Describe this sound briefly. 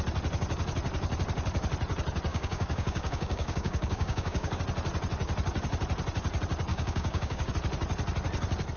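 Helicopter in flight: the rapid, even beat of the main rotor blades over a steady engine whine.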